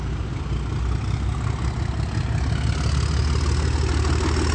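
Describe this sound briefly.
Two Class 37 diesel locomotives, 37421 and 37099, their English Electric V12 engines thrashed under power as the test train pulls away. It is a heavy, steady low engine drone.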